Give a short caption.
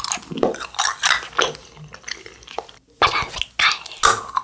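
Close-miked biting and chewing of frozen Nik-L-Nip wax candy sticks: repeated sharp crunches as the frozen wax tubes are bitten, with chewing between the bites.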